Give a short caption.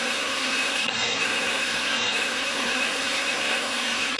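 Electric hand mixer whipping heavy cream in a glass bowl, its motor running steadily at one speed with an even whine.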